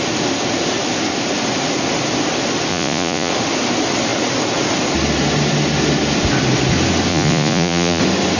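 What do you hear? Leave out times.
Waterfall's steady rushing roar, growing gradually louder.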